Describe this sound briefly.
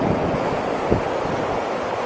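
Sea surf breaking and washing up the shore in a steady rush, with short low thumps of wind buffeting the microphone.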